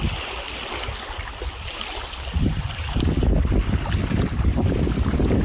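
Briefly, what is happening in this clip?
Wind buffeting the microphone in gusts.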